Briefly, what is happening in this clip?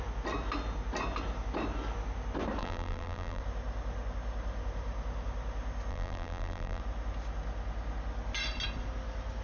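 An engine idling with a steady low rumble.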